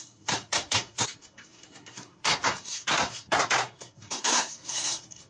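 Hammer knocking on a wooden batten held against a PVC wall panel, tapping the panel into place: a quick run of about four knocks, then a second run of heavier knocks a second or so later.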